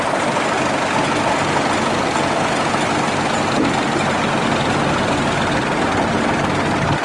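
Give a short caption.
Farm tractor engine running steadily at low revs.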